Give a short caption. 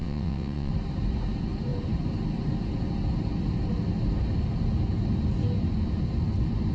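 Steady low rumble inside the cabin of an Airbus A321 taxiing, its IAE engines running at low taxi thrust as the wheels roll over the taxiway.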